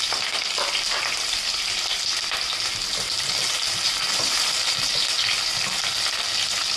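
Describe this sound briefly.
Sliced onions and green chillies sizzling in hot oil and ghee in a stainless steel pressure cooker, stirred with a wooden spatula that clicks and scrapes against the pan.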